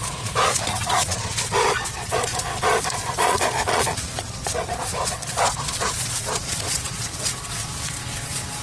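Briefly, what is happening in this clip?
A dog panting.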